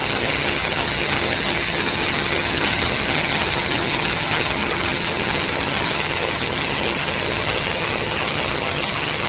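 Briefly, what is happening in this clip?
An artificial waterfall, with water falling in sheets over stone-block walls into a pool, making a steady, even rush.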